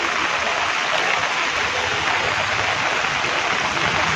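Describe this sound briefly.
Heavy rain pouring and water rushing, loud and dense with a low steady hum under it.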